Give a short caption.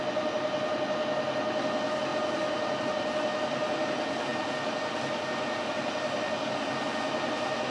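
Metal lathe running with a steady whine while it takes a light finishing pass on a small turned shaft.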